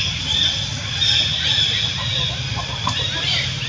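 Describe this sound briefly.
Birds calling.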